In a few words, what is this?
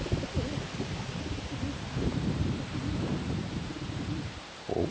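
bird wings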